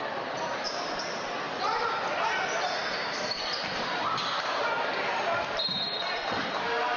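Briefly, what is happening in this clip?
Basketball game sound in an echoing gym.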